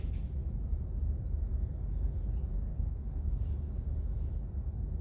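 Steady low rumble of a stationary car, heard from inside its cabin, with a short hiss at the very start and a faint thin high squeak about four seconds in.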